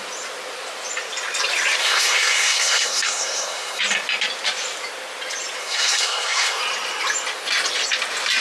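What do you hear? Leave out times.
Water being splashed and dripped in short spells, with scattered sharp clicks and knocks.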